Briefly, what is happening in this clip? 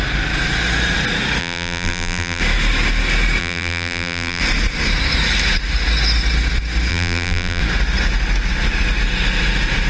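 Rimo rental go-kart engine running at race pace, its pitch rising and falling as the kart slows for corners and accelerates out of them, over a heavy constant low rumble.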